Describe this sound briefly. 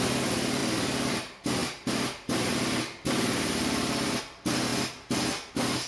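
Pneumatic impact wrench run in about eight bursts.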